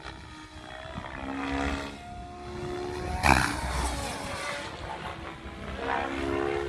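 Electric 3D RC helicopter with an Egodrift motor flying aerobatics: rotor blades chopping and the motor whine rising and falling in pitch as it manoeuvres. About three seconds in there is a sudden loud rush of blade noise.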